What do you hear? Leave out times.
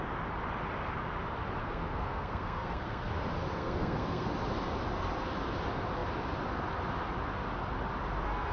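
Steady downtown street ambience: continuous traffic noise, a mix of rumble and hiss with no single standout event.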